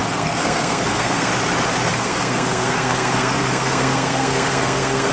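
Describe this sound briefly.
Airbus H125 helicopter running on the ground, its Arriel turboshaft and three-blade main rotor turning.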